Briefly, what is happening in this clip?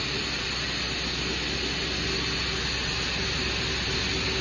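Network cable production machinery running: the steady hum and even hiss of a cable take-off stand and twisting line in operation.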